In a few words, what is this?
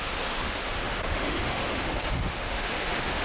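ocean waves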